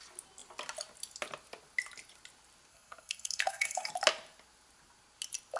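Water dripping and splashing as a wet carbon block filter cartridge is pulled out of its water-filled plastic filter housing, in scattered short drips and clicks that come thickest from about three and a half to four and a half seconds in. A sharp knock at the very start.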